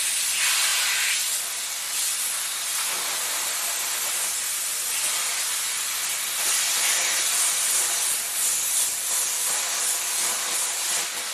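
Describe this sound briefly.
Compressed air and water hissing out of the opened drain valve at the bottom of a Northstar 8-gallon air compressor tank, starting abruptly and slowly fading as the roughly 25 psi of tank pressure bleeds down.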